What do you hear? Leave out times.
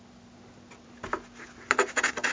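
A small hand tool scratching along a glued brace edge on a wooden guitar top, in quick light strokes.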